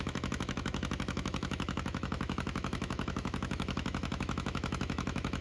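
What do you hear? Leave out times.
John Deere two-cylinder tractor engine labouring under load as it pulls the weight sled, a fast rapid popping.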